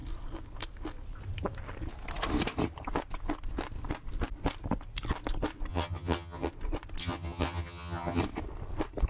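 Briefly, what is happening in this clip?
Dense crunching and crackling of dry sesame seeds and flaxseeds being chewed by the mouthful, with a plastic spoon scraping in a plastic tub.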